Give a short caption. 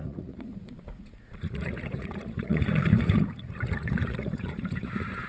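Scuba breathing through a regulator underwater: hissing inhalations alternating with low rumbling bursts of exhaled bubbles, several breaths in a row.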